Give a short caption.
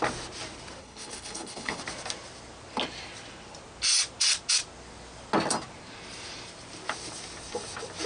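A cloth rag rubbing and wiping over a plastic headlight lens in quick, repeated strokes, buffing off carburetor cleaner that softens the surface so it polishes smooth.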